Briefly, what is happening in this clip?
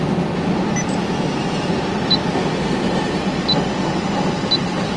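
Freight cars of a CN train rolling slowly past, with steady wheel-on-rail rumble.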